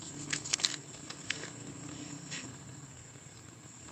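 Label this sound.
outdoor ambience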